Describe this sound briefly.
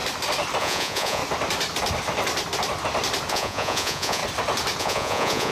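Twin WDM-3A diesel locomotives blare their horn in one long multi-tone blast, broken only for moments.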